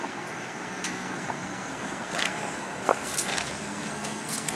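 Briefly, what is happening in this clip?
Side-loader garbage truck driving slowly away, its diesel engine running steadily, with a few light knocks and rattles.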